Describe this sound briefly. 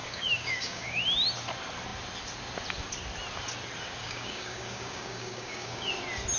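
Dawn birdsong.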